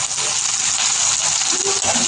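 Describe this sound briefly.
Chopped onions frying in hot oil with mustard seeds in a metal pan.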